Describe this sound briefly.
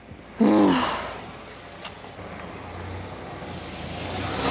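Intercity coach bus pulling away from a roadside stop.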